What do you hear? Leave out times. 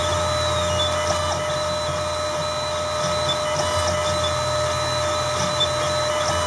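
Desktop 3-axis CNC engraving machine running: a steady motor whine and low hum, with a higher stepper-motor whir that wavers up and down as the axes move.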